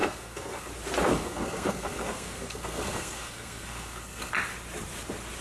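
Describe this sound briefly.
Bedding being handled: a thick comforter rustling and soft thumps on a mattress, in several short bouts.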